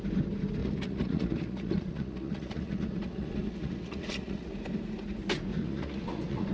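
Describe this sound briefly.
Kei truck's small engine running steadily in first gear at low speed, heard from inside the cab.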